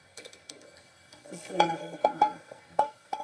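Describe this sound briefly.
Perforated steel skimmer scraping and clinking against a pan of hot oil as fried gulgule are lifted out.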